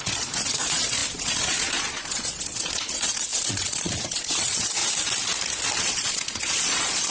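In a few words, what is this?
plastic wrap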